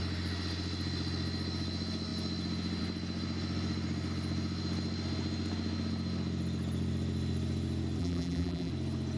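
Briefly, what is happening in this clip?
Challenger armoured recovery vehicle's V12 diesel engine running steadily as the 80-ton tracked vehicle drives slowly past. A few thin, steady high-pitched whines sit over the deep engine note.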